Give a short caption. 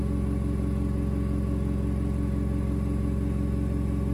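Front-loading washing machine spinning: a loud steady motor whine and hum.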